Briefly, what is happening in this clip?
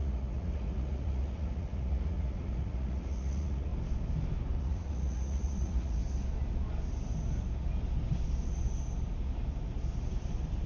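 Steady low rumble of a moving passenger train heard from inside the carriage.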